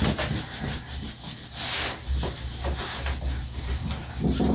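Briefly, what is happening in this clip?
A terry-cloth towel rubbing the wet coat of a small dog, a Yorkshire Terrier, during towel-drying: soft, irregular swishing strokes.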